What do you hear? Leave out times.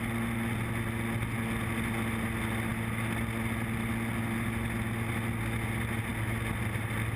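Motorcycle engine running steadily at cruising speed, a constant hum under heavy rushing wind noise on the onboard camera.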